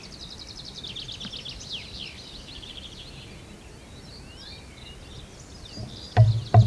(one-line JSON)
{"title": "Utena, Lithuania, plastic bottle in wind", "date": "2012-06-21 16:40:00", "description": "plastic bottle hooked on a stick to scare off wild hogs", "latitude": "55.55", "longitude": "25.57", "altitude": "103", "timezone": "Europe/Vilnius"}